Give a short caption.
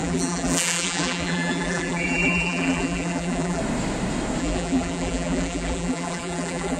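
Moskva-2020 metro train pulling into the station and braking to a stop.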